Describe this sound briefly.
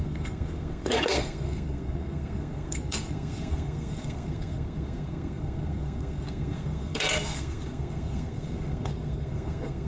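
Plastic clicks and clacks as a 49A/53A laser toner cartridge is taken apart by hand.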